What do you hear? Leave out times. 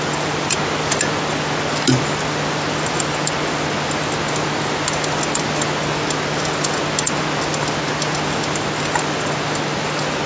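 Scattered sharp metallic clicks and taps of tools and parts being handled on a Fiat 500 cylinder head during dismantling, coming irregularly, a dozen or so, over a faint steady hum.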